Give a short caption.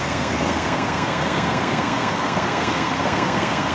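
Fire engines' diesel engines running steadily with their pumps engaged, feeding the charged hose lines, with a steady whine over the engine noise.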